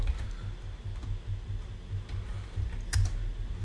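Typing on a computer keyboard: a few soft key presses, then one sharper click about three seconds in.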